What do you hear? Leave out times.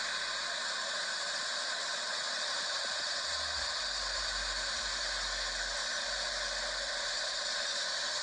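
Steady hiss of road traffic with a low engine rumble from passing pickup trucks.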